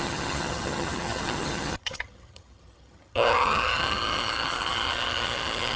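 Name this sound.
hand mixer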